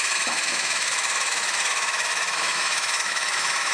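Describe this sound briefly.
Wood lathe running while a hand-held turning tool cuts into the spinning wooden blank, a steady scraping rush of the cut whose tone changes a few times as the tool moves along the work.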